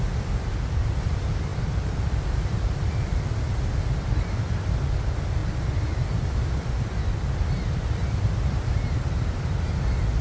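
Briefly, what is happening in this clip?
Steady, deep rush of the Horseshoe Falls at Niagara, a huge volume of water plunging into the gorge, unbroken throughout.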